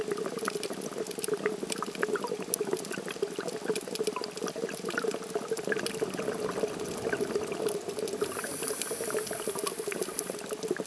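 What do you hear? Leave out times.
Underwater ambience through a diver's camera housing: a steady bubbling, crackling wash.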